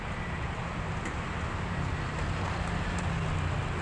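Road traffic on a busy city street: a steady low engine rumble of passing and idling vehicles, with a few faint clicks.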